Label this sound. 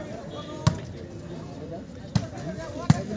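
volleyball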